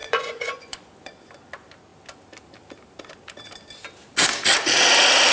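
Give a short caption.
A ratchet on a socket extension loosening the starter's upper 15 mm mounting bolt: scattered clicks and short bursts of ticking.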